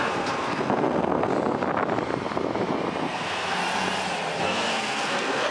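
Heavy trucks driving past, with steady engine and road noise. A faint high whistle rises and falls about four and a half seconds in.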